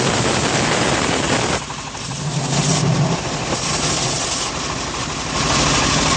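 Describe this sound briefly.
Homemade bandsaw mill running steadily while its blade rips a teak slab lengthwise.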